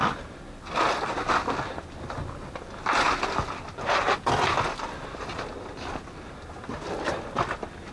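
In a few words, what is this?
footsteps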